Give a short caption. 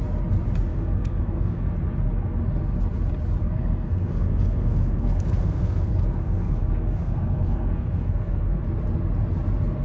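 Steady low rumble of a car driving along a street, heard from inside the cabin: engine and tyre noise.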